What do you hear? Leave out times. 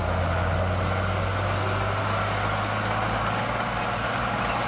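Heavy earthmoving machine's diesel engine running steadily under working load, its low drone shifting in pitch several times as the load changes.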